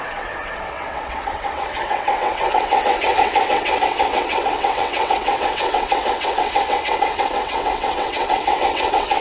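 G-scale garden railway train running on outdoor track, with a steady hum and a fast, even pulsing. It grows louder about two seconds in and eases off near the end as the locomotive and coaches pass close by.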